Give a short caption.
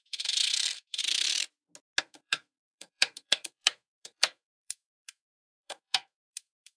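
Small magnetic balls clicking sharply as they snap onto a slab of magnetic balls, in irregular single clicks.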